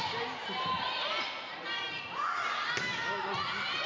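Volleyball rally in a gymnasium: several sharp hits of the ball, the sharpest about three seconds in, among high voices of players and spectators shouting and calling over crowd noise, echoing in the hall.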